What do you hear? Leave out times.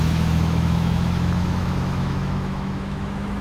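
Several cars accelerating away one after another, engines revving up in pitch through the gears.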